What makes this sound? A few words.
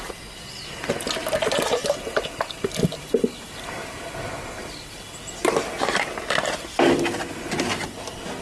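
pouring liquid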